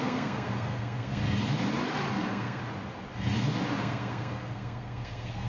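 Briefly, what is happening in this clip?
1966 Ford Mustang's engine idling with repeated throttle blips.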